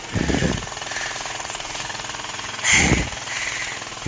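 Yamaha Vino scooter's small single-cylinder engine idling with its muffler removed: a fast, even pulsing, broken by three short low surges, about half a second in, about three seconds in, and near the end.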